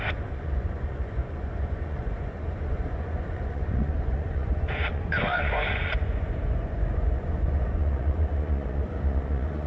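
Steady low rumble of diesel locomotives in a rail yard. About four and a half seconds in comes a burst of a voice over a radio lasting a little over a second.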